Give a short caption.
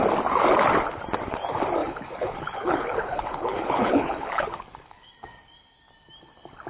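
Legs wading through shallow stream water, sloshing and splashing with each step.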